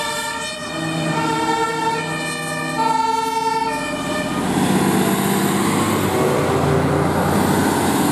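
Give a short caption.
German two-tone emergency-vehicle siren (Martinshorn) alternating between two pitches.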